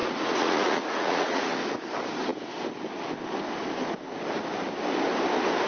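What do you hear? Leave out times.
Baltic Sea surf breaking and foaming in the shallows.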